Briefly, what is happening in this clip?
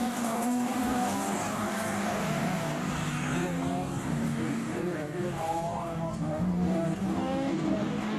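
Several Super 2000 rallycross cars racing together, their engines revving up and down through the gears, several engine pitches heard at once.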